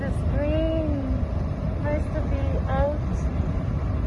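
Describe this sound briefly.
Car driving at road speed: a steady low rumble of engine and tyres heard from inside the cabin.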